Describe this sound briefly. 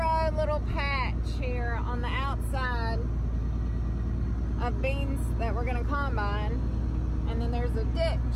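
Tractor engine running steadily under load, heard from inside the cab while it pulls a wheel hay rake.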